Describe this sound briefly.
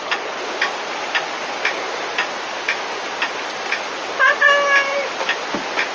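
Domestic cat meowing.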